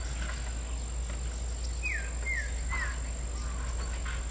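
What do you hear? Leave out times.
Outdoor rural ambience.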